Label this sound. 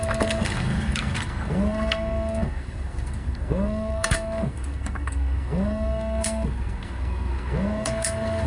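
cooler push-pins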